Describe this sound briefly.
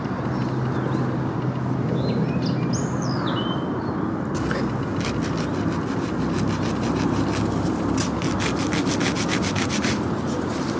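A manual nail file rasping back and forth across a dog's black toenail, in runs of quick, even strokes with short pauses between them.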